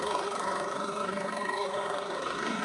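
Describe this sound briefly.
Electric variable-speed scroll saw running, its reciprocating blade cutting an acrylic medal blank.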